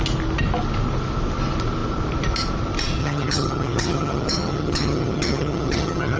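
Hammer blows, about two a second, with a lull of a couple of seconds early on: formwork being knocked loose from set concrete. Each strike rings sharp and high. A steady low rumble runs underneath.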